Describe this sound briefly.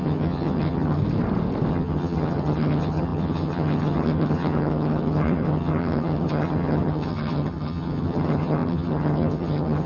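Wind buffeting the microphone of a handlebar-mounted GoPro Hero 2 on a moving bicycle.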